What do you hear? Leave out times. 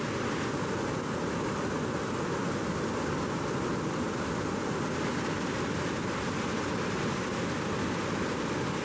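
Rushing water, a steady loud roar of a river or falls over rocks, unbroken throughout.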